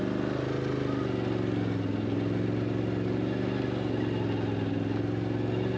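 An engine running steadily at an even speed, cutting off suddenly near the end.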